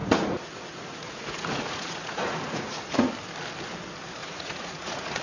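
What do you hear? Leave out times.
Clatter and sharp knocks of a large stainless-steel pot and its metal lid being handled and slid into a commercial kitchen cooking cabinet.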